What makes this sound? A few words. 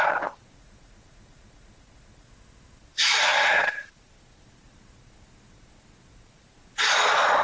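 breathing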